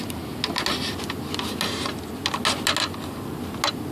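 A fiberglass model glider fuselage being handled, giving sharp, irregular clicks and taps, about seven in all, with light rustling in between.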